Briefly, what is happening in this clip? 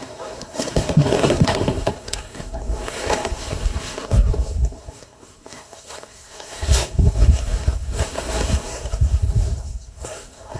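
Rustling and scraping of a winter riding suit and a handheld phone being moved about, with crunching steps in snow, in short irregular spells.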